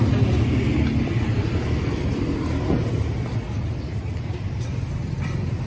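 A motor vehicle engine running close by with a low, steady rumble that slowly fades away.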